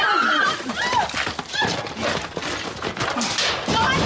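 A physical struggle: men's shouts and strained cries, with scuffling feet and scattered knocks and bumps.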